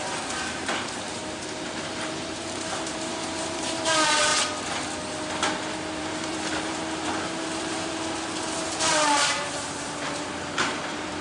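Cat 573C feller buncher running with a steady pitched drone. About every five seconds the sound swells and its pitch dips briefly as the saw head loads up cutting a tree, and there is a single sharp tick near the end.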